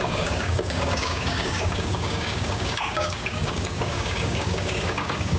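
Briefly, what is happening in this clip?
Close-miked eating: a metal spoon clinking and scraping in a pot of lomi soup, and chewing, over a steady sizzling hiss.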